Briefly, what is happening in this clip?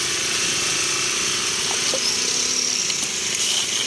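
A motor running steadily with a constant low hum, over general street noise.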